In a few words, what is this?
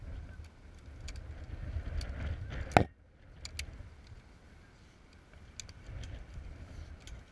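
carabiner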